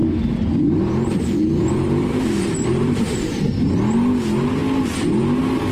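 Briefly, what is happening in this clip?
Formula Offroad buggy's engine heard on board, revving up and down over and over as the throttle is worked, with a high whine that rises and falls with the revs.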